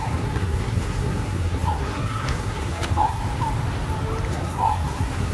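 Short, high animal chirps, each dropping slightly in pitch, about six of them scattered a second or so apart, over a steady low rumble.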